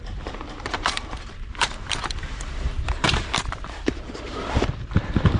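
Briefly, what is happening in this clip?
Scattered sharp clicks and knocks from an AR-style airsoft rifle being handled and its magazine changed.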